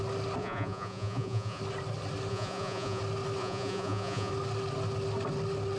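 Boat motor running at a steady speed, a constant hum and drone, over wind and water noise.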